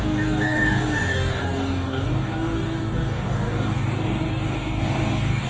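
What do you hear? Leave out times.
Hydraulic excavator's diesel engine running steadily.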